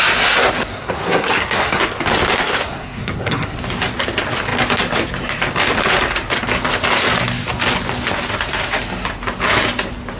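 A roll of black vinyl contact paper being unrolled and handled, its sheet and paper backing rustling and crinkling in irregular swishes and crackles.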